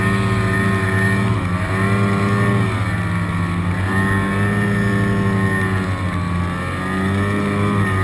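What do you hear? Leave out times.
Snowmobile engine running under throttle through deep powder. Its pitch rises and falls as the throttle is worked.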